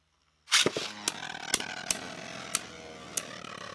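Beyblade Burst spinning tops, Orpheus O2 and Unicrest U2, in a plastic stadium: a loud hit about a second in as a top is launched in, then a steady whirring of the tops spinning on the plastic floor. Sharp clacks come about every half second as they strike each other, and a whine falls slowly as they lose speed.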